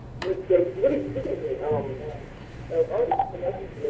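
A caller's voice coming in over a telephone line, muffled and hard to make out, in two short stretches, over a steady low hum on the line.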